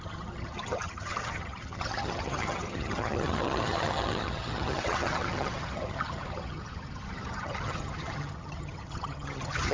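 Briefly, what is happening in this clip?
Underwater ambience: running water over a steady low rumble, with faint low tones drifting up and down.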